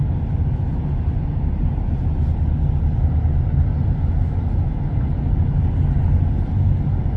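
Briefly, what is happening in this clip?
Steady low rumble of a car driving, heard from inside the cabin: engine and tyre road noise.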